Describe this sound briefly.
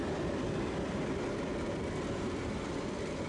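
Keihan 700 series two-car electric train running past on the tracks.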